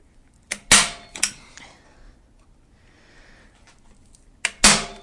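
Hand-operated staple gun firing twice, about four seconds apart, driving staples through burlap into a wooden shelf frame. Each shot is a sharp metallic snap followed by a lighter click, with faint fabric rustling between.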